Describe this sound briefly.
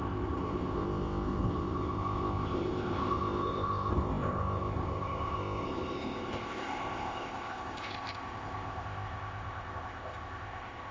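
GTW 2/6 diesel-electric railcar running slowly past as it arrives at the platform.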